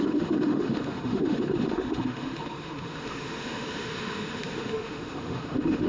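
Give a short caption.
Scuba regulator exhalations heard underwater through a GoPro's waterproof housing.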